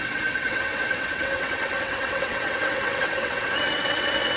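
Cordless drill spinning a large hole saw through a plastic car bumper cover, cutting a hole: a steady motor whine over the grinding of the saw teeth in the plastic, with a higher-pitched tone joining about three and a half seconds in.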